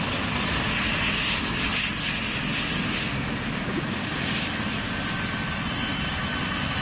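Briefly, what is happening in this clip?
Eurocopter EC135 P2 helicopter's twin turboshaft engines and rotors: gusty, uneven rotor noise as it comes in low and lands.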